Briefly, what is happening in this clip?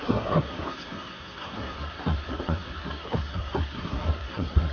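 Boat's rotary steering helm being turned by hand to draw the steering cable in, giving a run of irregular low knocks and thumps.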